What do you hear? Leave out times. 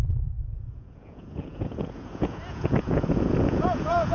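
Wind rushing over a bike-mounted camera's microphone at racing speed on a velodrome, a loud low rumble.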